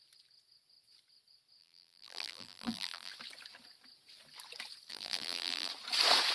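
Muddy water splashing and pouring out of a plastic bucket tipped into a mesh scoop net. It starts after a couple of quiet seconds, comes in several uneven gushes, and is loudest near the end as the bucket empties.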